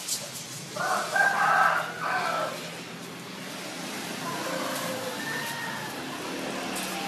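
A rooster crowing loudly, one call of about a second and a half starting about a second in, followed by a fainter crow in the second half.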